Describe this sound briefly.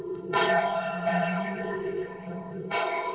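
A single large bronze church bell swinging and ringing alone.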